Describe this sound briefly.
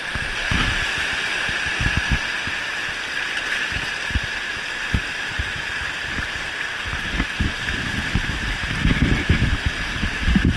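River water rushing over a rock ledge in a small cascade: a steady hiss.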